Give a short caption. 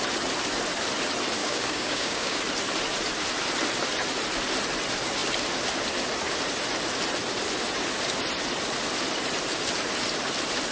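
Steady, even rain sound.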